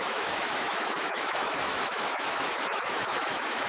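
River water rushing steadily over stones: an even, unbroken hiss.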